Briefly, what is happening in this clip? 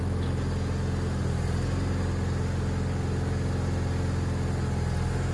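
Garden tractor engine running steadily while it works a front-end loader bucket.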